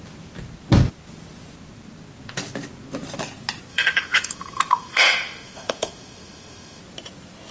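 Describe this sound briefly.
Espresso being made: scattered clicks and knocks of the metal portafilter and tamper being handled.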